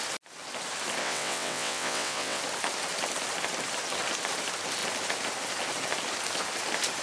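Steady rain falling, an even hiss with scattered fine drop ticks; it cuts out for an instant just under half a second in, then carries on.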